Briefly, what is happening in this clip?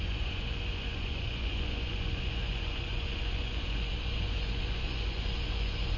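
Steady outdoor ambience: a continuous insect drone in two high, even bands, over a low steady rumble.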